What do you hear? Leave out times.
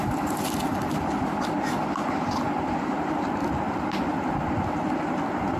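Hands handling cardboard ribbon spools and unwinding a polyester ribbon.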